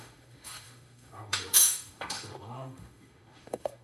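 Chef's knife knocking and clicking on a wooden cutting board as a lime is cut, with two sharp clicks near the end.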